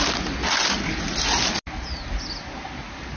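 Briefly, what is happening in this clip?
Dry sticks and dry grass rustling and crackling in loud, uneven bursts as they are handled and laid over a small kindling fire.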